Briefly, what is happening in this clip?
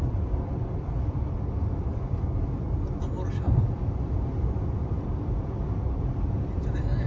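Road and engine noise inside a moving car's cabin: a steady low rumble from tyres and engine while driving on an expressway.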